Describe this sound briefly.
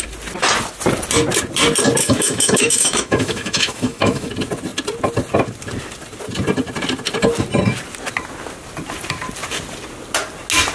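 Socket ratchet clicking in quick runs as the brake caliper bracket bolts and the rotor's T27 Torx screw are turned out.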